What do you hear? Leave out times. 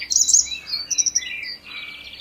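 Several small birds chirping and singing in overlapping short phrases.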